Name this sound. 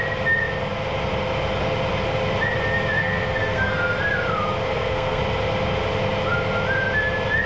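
whistling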